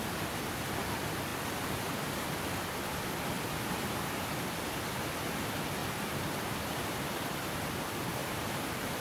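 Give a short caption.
Waterfall heard at close range, a steady, unbroken rush of water plunging onto rock and splashing into a shallow pool.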